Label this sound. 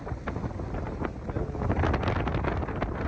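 wind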